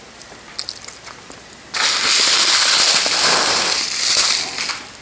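A few faint clicks of jewellery being handled, then about two seconds in, bubble wrap crinkling loudly for nearly three seconds as it is unwrapped from a rhinestone necklace.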